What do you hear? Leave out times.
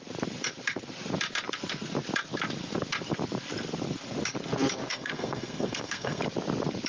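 Wooden mallet striking a wood chisel that is chopping notches into a timber board.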